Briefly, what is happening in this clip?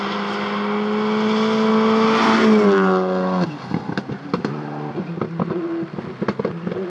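Rally cars at full throttle on a gravel stage, one after another, with engines revving hard and pitch climbing and falling through gear changes.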